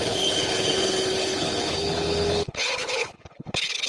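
Woodworking power machine running with a steady whine, stopping abruptly about two and a half seconds in; then a few sharp wooden knocks as boards are handled.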